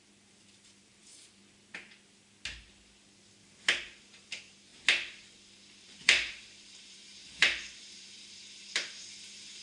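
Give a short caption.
Diced bacon beginning to fry in a cast-iron pan.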